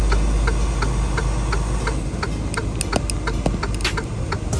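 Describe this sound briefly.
Semi-truck's diesel engine and road noise heard from inside the cab while driving.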